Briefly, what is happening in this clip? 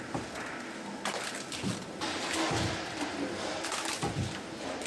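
Thick, wet kimchi seasoning paste (red pepper with shredded radish) slops and splatters out of a mixing machine into a stainless-steel bin. A hand scraper knocks and scrapes irregularly along the steel.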